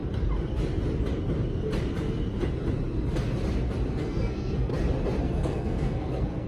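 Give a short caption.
R142 subway train pulling into an elevated station and running alongside the platform: a steady, loud rumble of the cars with the irregular clack of wheels over rail joints.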